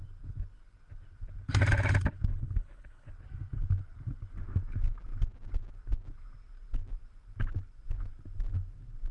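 Footsteps and the bumping and rubbing of a body-worn camera while walking through grass and undergrowth, as a string of low thumps and scattered clicks. About one and a half seconds in there is one loud, half-second crackling burst.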